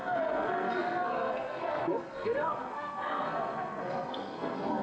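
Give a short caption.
Basketball game sound in a gymnasium: a ball bouncing on the hardwood floor amid the voices of players and spectators.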